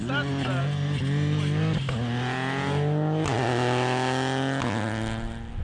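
Ford Fiesta rally car's engine revving hard as it powers out of a loose-surface slide. Its pitch climbs in two long pulls through the gears, split by a sharp crack at a gear change. Near the end it gives way to a duller, steady noise.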